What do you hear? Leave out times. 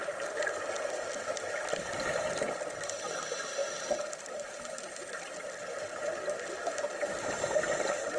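Scuba diver breathing through a regulator underwater.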